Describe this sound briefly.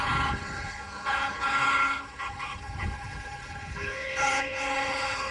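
Car horns from passing traffic honking again and again, several horns of different pitch overlapping.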